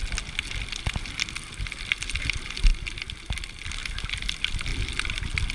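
Underwater crackling of snapping shrimp on the reef, a dense popcorn-like crackle of many tiny clicks, over a low irregular rumble and thumping of water, with one sharper knock about two and a half seconds in.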